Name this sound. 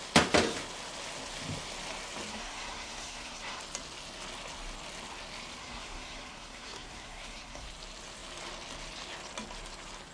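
frying food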